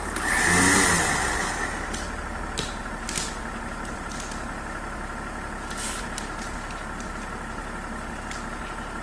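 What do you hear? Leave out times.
A man whooping and laughing over the steady idle of a pickup truck's engine.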